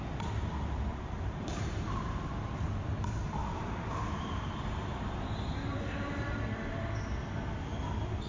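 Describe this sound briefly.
Pickleball paddles hitting a hard plastic ball during a rally: sharp pocks at irregular intervals, echoing in a large hall. Under it are the chatter and ball hits from play on many neighbouring courts, over a steady low rumble.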